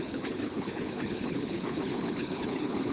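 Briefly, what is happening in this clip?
Freight train of covered hopper cars rolling past at speed: a steady, continuous noise of steel wheels on the rails.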